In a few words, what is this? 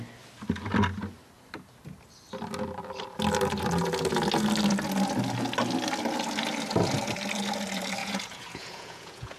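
water filling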